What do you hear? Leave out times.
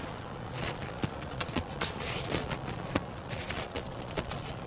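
Footsteps on dry leaves and thawing ground, heard as irregular light crunches and scuffs, over a faint steady low hum.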